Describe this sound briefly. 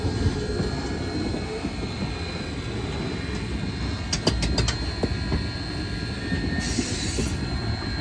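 Baldwin 0-6-0 steam locomotive No. 58 rolling slowly past with its train: a low rumble of wheels and running gear under a thin, steady high squeal from the wheels on the rails.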